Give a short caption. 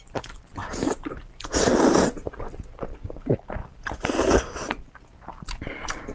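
Close-miked eating of spicy instant noodles.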